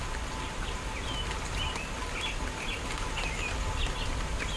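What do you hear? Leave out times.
Steady rain falling on lawn and trees.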